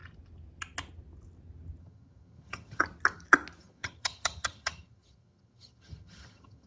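A pair of sharp clicks, then a quick, uneven run of about a dozen sharp clicks over two seconds, most of them in a burst from about two and a half to four and a half seconds in.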